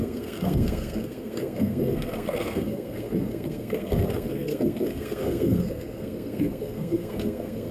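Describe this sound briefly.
Water slapping and lapping against the hull of an anchored fishing boat. It makes a low, uneven rumble with frequent short knocks.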